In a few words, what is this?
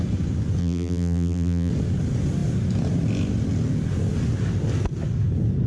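motorcycle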